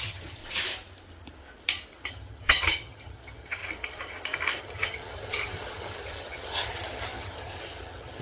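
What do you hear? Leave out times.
Small metal clinks, knocks and scraping as a bolt and Allen key are worked into the corner of a flat-pack wooden chair frame.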